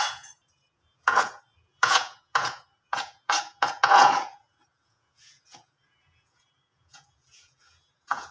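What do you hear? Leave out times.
Chef's knife chopping a thin omelette into small pieces on a plastic cutting board: sharp knocks of the blade on the board in quick runs of strokes.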